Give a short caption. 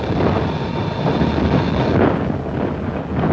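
Low rumbling running noise of a 1950s diesel multiple unit railcar with irregular knocks, as the brakes are applied for a normal station stop.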